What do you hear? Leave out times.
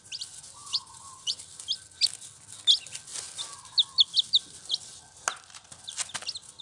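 Four-day-old chicks and ducklings peeping constantly: many short, high peeps in quick succession.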